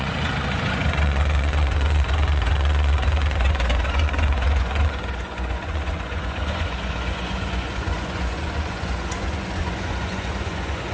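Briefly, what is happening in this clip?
Kubota DC-93 combine harvester's diesel engine running under load, its pitch rising and falling several times as it speeds up and settles back.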